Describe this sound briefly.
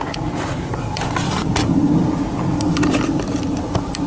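Handling noise of a handheld camera being panned: faint rustling with scattered small clicks.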